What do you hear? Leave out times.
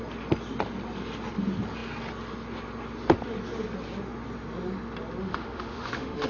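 Steady mechanical hum, with a few sharp taps and clicks from hands handling canvas sneakers and an egg.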